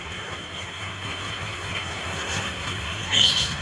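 Steady background room noise with one short, high-pitched squeak about three and a half seconds in.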